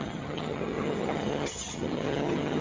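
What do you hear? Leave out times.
Two coupled Class 156 Super Sprinter diesel multiple units pulling away under power and running past close by, their underfloor Cummins diesel engines working over the noise of the wheels on the rails.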